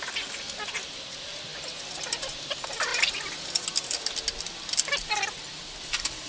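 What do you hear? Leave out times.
Light clicks and clinks of hand tools and parts being handled on the engine, with a few short, high squeaks that bend in pitch, scattered through.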